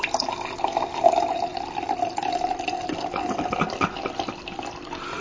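Cocktail pouring in a steady stream from a stainless steel cocktail shaker into a wine glass, liquid splashing and trickling as the glass fills.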